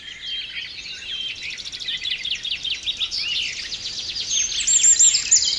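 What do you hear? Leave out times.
Dense chorus of many songbirds singing at once.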